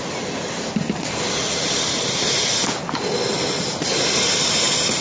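Air hissing out of a balloon buried under sand in two bursts, the first starting about a second in and lasting under two seconds, the second shorter and near the end, with a few faint clicks between. The balloon is deflating, and the sand above it sinks into a caldera.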